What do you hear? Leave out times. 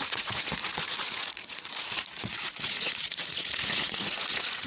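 Clear plastic wrapping being pulled and torn open by hand: a dense, continuous crackle of crinkling plastic with sharper snaps, lasting throughout.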